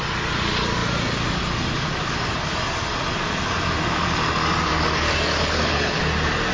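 A metal ladle clanks twice against a steel wok, then a gas wok burner runs with a steady rush, its flame uncovered with the wok lifted off.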